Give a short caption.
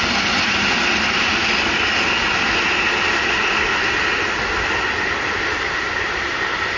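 Electric multiple unit passenger train passing by on the rails.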